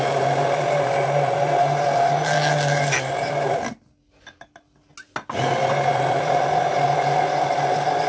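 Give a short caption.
Hand-held immersion blender running in a glass jar, whipping milk, egg and oil into mayonnaise.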